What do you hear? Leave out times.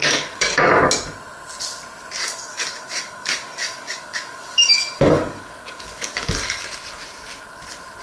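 A knife knocking on a wooden cutting board and clinking on a china plate as butter is sliced and laid on bread: a handful of sharp knocks.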